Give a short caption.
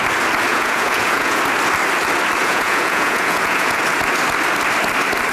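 A roomful of people applauding steadily after a speech: many hands clapping, sustained without a break.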